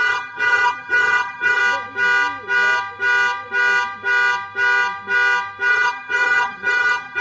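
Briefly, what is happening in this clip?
Car alarm set off with the key fob.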